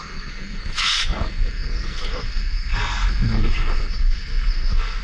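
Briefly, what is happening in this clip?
Insects chirping in a steady, fast, high-pitched pulse.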